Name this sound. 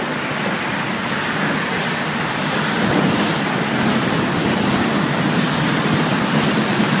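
thunderstorm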